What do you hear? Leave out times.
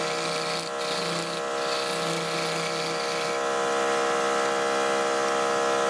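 Wood lathe motor running with a steady whine while a hand-held chisel cuts a spinning wooden spindle; the scraping hiss of the cut rises and falls over the hum.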